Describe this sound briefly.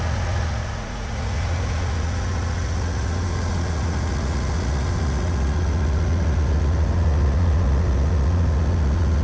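The Perkins diesel engine of a Miller Big Blue 402 P welding generator running steadily with an even, deep hum.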